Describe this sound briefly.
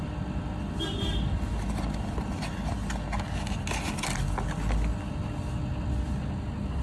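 Handling noise from unboxing a smartwatch.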